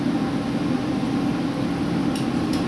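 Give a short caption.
Cab-end running noise of a diesel limited-express train drawing into a station and stopping.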